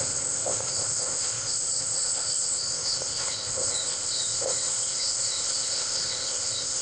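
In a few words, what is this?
insects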